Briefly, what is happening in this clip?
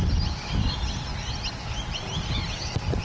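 Small birds chirping throughout.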